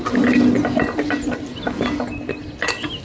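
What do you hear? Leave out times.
Old diesel engine with a large flywheel being turned over by a hand crank, not yet firing: irregular mechanical clicks and clanks from the crank and engine.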